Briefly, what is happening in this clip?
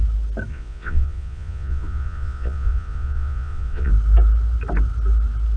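Water slapping and lapping against the hull of a small open boat on choppy water, with many irregular knocks over a steady low rumble.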